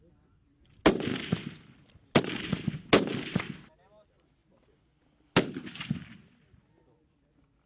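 Four sniper rifle shots while the rifles are being zeroed, each a sharp crack followed by a rolling echo that dies away over most of a second. The second and third come less than a second apart, and the last follows after a pause of over two seconds.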